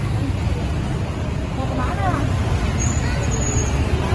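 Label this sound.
road traffic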